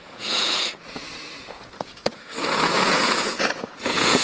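A person sniffing and breathing close to the microphone: a short, sharp sniff about half a second in, a longer, duller breath around three seconds, and another sharp sniff near the end.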